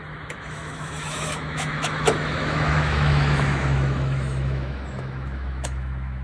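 A motor vehicle's engine hum with road noise that swells to its loudest about three seconds in and then fades, like a vehicle driving past. A few light clicks sound around the middle.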